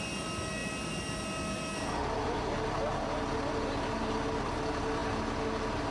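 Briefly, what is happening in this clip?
Steady whine of a jet airliner standing on the apron: several high, even tones over a rushing noise.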